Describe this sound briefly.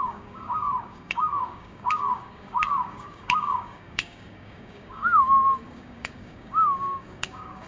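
A caged zebra dove (perkutut) cooing: a long run of short, evenly spaced coo notes that each rise and fall.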